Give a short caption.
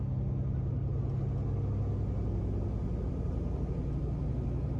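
Cab interior sound of a Peterbilt 389's Caterpillar C15 inline-six diesel running steadily while the truck drives, with engine drone and road noise.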